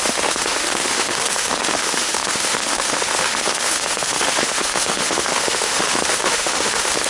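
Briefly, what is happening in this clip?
Steady rain falling on forest leaves and ground, a dense patter.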